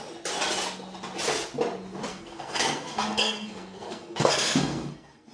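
Glasses and dishes clattering and clinking against each other as a container is pulled out from among them: a run of sharp knocks with a ringing, glassy tail.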